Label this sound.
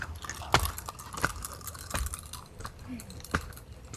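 footsteps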